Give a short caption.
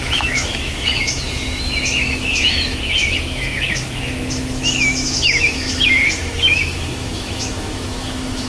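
Several songbirds singing and chirping at once in a steady woodland chorus.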